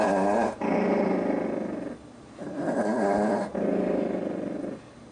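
Small dog growling in long, wavering grumbles, four in two close pairs with a short break between the pairs. Her growl says she is comfortable and does not want to be picked up.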